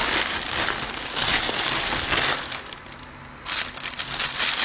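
Hands rummaging in plastic shipping bags, the plastic crinkling and rustling as a small plastic pouch is pulled out. It goes quieter for a moment about three seconds in, then crinkles again.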